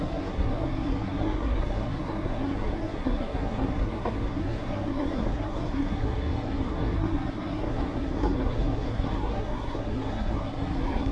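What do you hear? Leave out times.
Inside a JR East E231-series commuter train running at steady speed: a loud, even rumble of wheels on rail with a constant low hum and a faint high whine held at one pitch, and a couple of light clicks.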